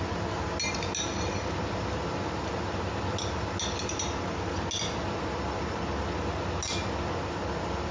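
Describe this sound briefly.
Light clinks and taps of kitchenware, about fifteen in small clusters, as tomato, onion and garlic pieces are dropped into a pot of water, over a steady background hum.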